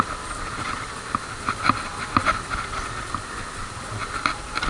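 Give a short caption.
Ride noise of a small electric stand-up scooter on a city street: a steady faint hum with scattered sharp knocks and rattles.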